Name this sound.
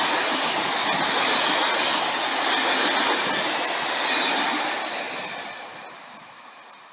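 passenger train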